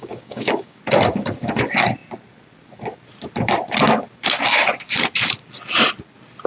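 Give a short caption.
A paintbrush working acrylic paint: a quiet string of short, irregular scraping and brushing strokes with brief pauses between them.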